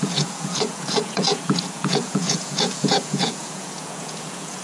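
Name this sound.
knife on board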